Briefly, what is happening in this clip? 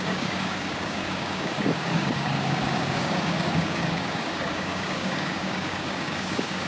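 Diesel engines of road-paving machinery running steadily: a Vögele asphalt paver and tipper trucks idling.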